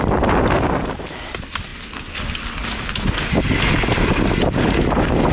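Wind buffeting the microphone while moving fast, over a low rumble with scattered sharp rattling clicks. It drops away for about a second and a half a little after the start, then comes back.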